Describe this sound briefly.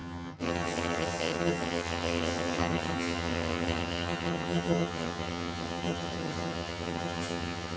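Outdoor background noise with faint, indistinct voices and scattered light clicks.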